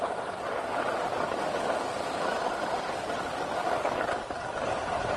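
Skis sliding and scraping over packed snow, a steady hiss that goes on without a break.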